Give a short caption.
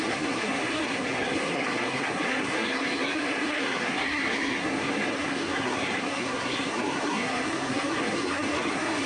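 Model train of powered BNSF ES44AC diesel locomotives and flatcars running past on tabletop track: a steady, unbroken rumble of the wheels and motors.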